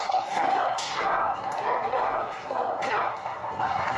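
A bear vocalizing in a string of short, irregular calls.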